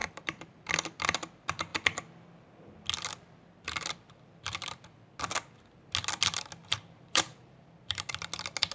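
Typing on a mechanical keyboard fitted with stock Matrix Lab FFF linear switches (made by JWK), a 1.5 mm brass plate, thick dye-sub PBT keycaps and a solid aluminium 60% case: quick runs of keystrokes in short bursts with brief pauses between them.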